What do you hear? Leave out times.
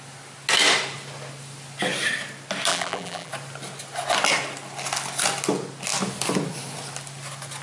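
Handling of a cardboard VR viewer and a smartphone: irregular taps, knocks and scrapes as the phone is slid into the cardboard and the flaps are folded and moved on a table, over a steady low hum.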